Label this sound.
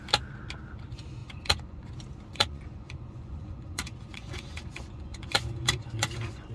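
coat hook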